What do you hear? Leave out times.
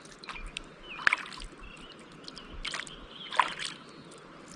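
Kayak paddle working calm lake water.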